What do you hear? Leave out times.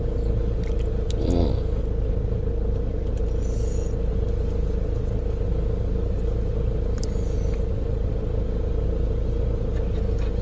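Vehicle engine idling, heard from inside the cab: a steady low rumble with a constant hum.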